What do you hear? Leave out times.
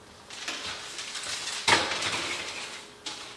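Metal baking sheet scraped onto a wall-oven rack.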